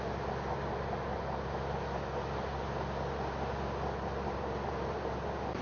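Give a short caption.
Shantui DH17 crawler bulldozers' diesel engines running steadily as the dozers push soil: a continuous, even engine drone whose tone changes abruptly a few times.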